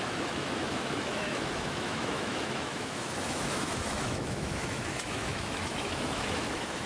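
A fast-flowing moorland stream rushing over rocks, mixed with strong wind buffeting the microphone, as one steady, loud rush of noise.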